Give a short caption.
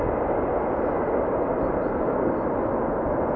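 Jet engines of Sukhoi-family twin-engine fighters running at high power: a loud, steady roar that swells slightly now and then.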